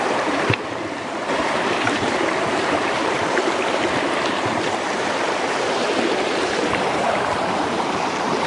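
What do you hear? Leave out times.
Shallow stream running over stones.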